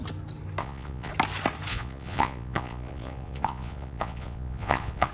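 A rubber handball rally in play: about a dozen sharp slaps at uneven intervals as the ball is struck by gloved hands and smacks off the wall and the court.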